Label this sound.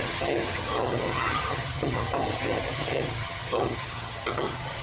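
frying pan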